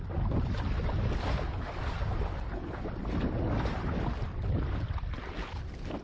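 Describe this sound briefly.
Wind buffeting an action camera's microphone, with water splashing and sloshing around a board on the sea.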